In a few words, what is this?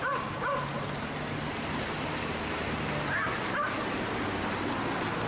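golf cart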